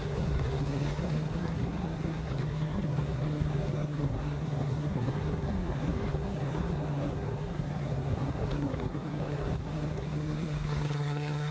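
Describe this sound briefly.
Camera drone's motors and propellers running, a steady buzz heard from the drone's own camera.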